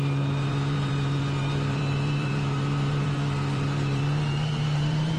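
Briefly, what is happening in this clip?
Snowmobile's two-stroke engine running hard at steady high revs, its pitch creeping up slightly.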